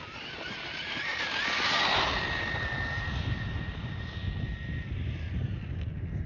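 High-pitched whine of an electric RC truck's brushless motor and drivetrain as it drives past, loudest about two seconds in, then holding a steady tone and fading out about five seconds in. Wind rumbles on the microphone under it in the second half.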